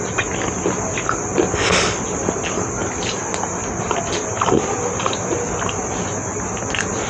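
A person chewing a bite of crispy fried potato samosa: faint, scattered small crunches and mouth sounds.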